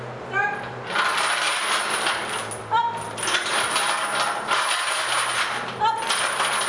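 Heavy steel chains hung from a loaded barbell jangling and clinking as the bar moves through a squat. There are several long stretches of rattling, with a few short bright metallic rings between them.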